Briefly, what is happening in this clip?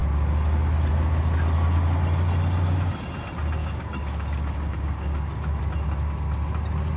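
Komatsu D68E crawler bulldozer's diesel engine working under load while pushing rock and dirt. Its steady low drone dips and picks up again several times as the load changes.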